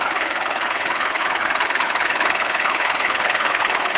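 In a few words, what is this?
tractor engine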